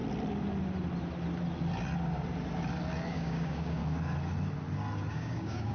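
Lamborghini Gallardo's V10 engine running steadily at low revs as the car rolls slowly past, a deep, even exhaust note with no hard revving.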